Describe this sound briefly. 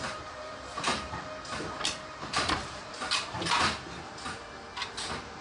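A small press notching aluminium ladder profiles.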